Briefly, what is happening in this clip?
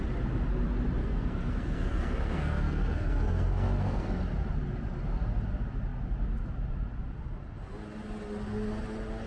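City street traffic.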